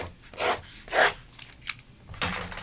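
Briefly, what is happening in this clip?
Box cutter slitting the plastic shrink wrap on a stack of trading-card boxes.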